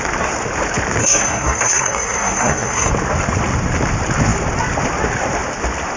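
Underwater rushing and bubbling of a freestyle swimmer's kicks and arm strokes in a pool, heard through an underwater camera. Two sharp clicks about a second and two seconds in.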